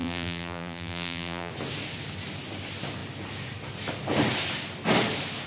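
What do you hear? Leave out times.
Short-handled dried-grass broom sweeping a marble tile floor.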